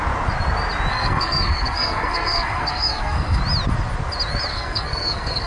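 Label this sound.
bird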